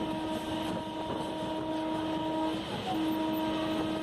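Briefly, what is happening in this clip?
Running noise of a moving Indian Railways passenger train, heard through an open coach window.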